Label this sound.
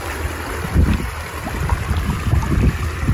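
wind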